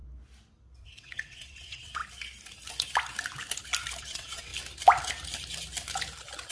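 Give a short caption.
Wire whisk beating egg, sugar and oil in a glass bowl: fast, scratchy clinking of the wires against the glass.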